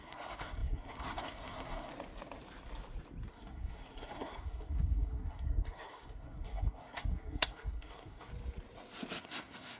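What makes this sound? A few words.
shovel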